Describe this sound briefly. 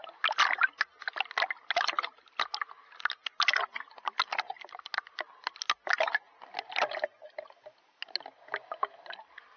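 Sea water splashing and sloshing in quick, irregular bursts.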